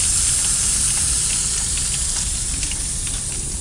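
Steady hiss of water spraying in a thin jet from a freeze-cracked valve fitting on a pressurized water line, a little fainter toward the end.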